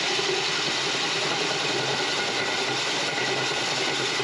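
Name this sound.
core drill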